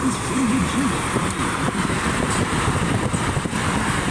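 Steady road and tyre noise heard inside a car cabin at highway speed, with a low voice-like sound rising and falling beneath it.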